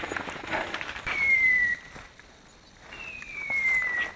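A high whistling tone sliding down in pitch, heard twice about two seconds apart, each under a second long, over light crackling of twigs and leaves underfoot.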